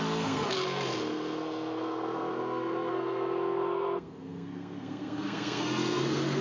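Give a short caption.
A 2016–20 Chevrolet Camaro SS V8 in Tour exhaust mode, heard from outside as it accelerates hard away through the gears. The engine note climbs and drops back at each upshift. Four runs are cut back to back, comparing the stock manifolds and exhaust, a stainless axle-back, and full stainless headers with exhaust.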